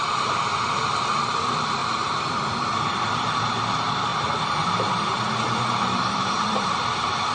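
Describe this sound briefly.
Handheld hair dryer switched on and running steadily, blowing hot air over vinyl tint film on a taillight to smooth out wrinkles and seal it down.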